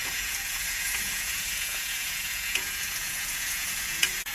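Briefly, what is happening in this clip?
Steady sizzling hiss of a radish-stuffed paratha cooking on a hot iron tawa.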